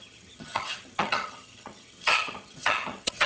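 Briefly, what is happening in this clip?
Kitchen knife cutting potatoes on a wooden cutting board: about a dozen irregular knocks of the blade against the board.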